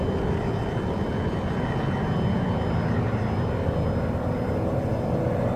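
A steady, dense low rumble with the even drone of a running engine, a faint steady tone joining about two-thirds of the way through.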